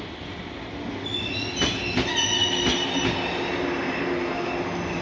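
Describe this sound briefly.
Shinano Railway 115 series electric train pulling into a platform. Its wheels clack over rail joints as it comes closer and louder.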